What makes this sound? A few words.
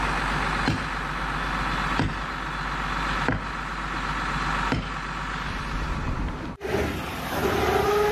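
engine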